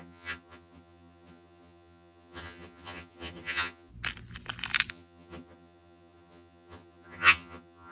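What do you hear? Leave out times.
Paper and craft materials being handled for a journal page: irregular rustling and crinkling, with short tearing sounds and sharp clicks or taps scattered through.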